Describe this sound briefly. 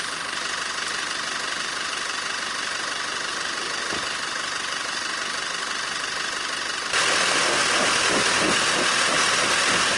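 Chevrolet Colorado ZR2 pickup idling in four-wheel-drive low.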